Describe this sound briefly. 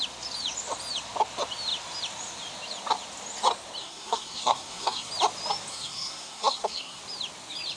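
Chickens in a coop: chicks peep continuously in high, falling notes, while a hen clucks in short, quick runs.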